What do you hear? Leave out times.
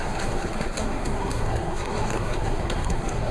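Auger bit in a hand brace boring into a timber beam: the crunch and crackle of wood being cut and chips lifting out.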